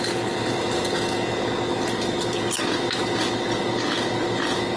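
A handful of sharp, separate crunches from biting into and chewing a piece of crispy-battered fried chicken, over a steady low hum.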